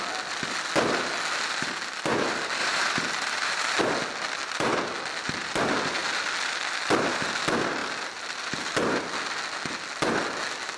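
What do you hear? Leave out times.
Aerial fireworks bursting in a continuous barrage.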